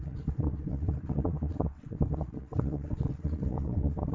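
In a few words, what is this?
microphone noise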